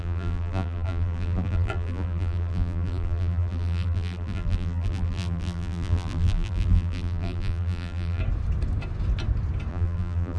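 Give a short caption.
Stiff bristle brush scrubbing naval jelly rust remover onto a rusty steel rear A-arm from a VW Beetle, in quick repeated rubbing strokes over a low, steady rumble.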